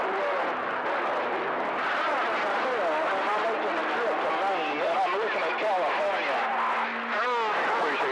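CB radio receiver on channel 28 (27.285 MHz) picking up distant skip: garbled, unintelligible voices of stations talking over one another, buried in steady static. About three-quarters of the way through there is a short steady tone, followed by a quick warbling chirp.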